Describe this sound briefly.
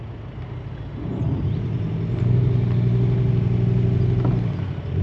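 Caravan mover's electric motors driving the caravan over gravel in short runs.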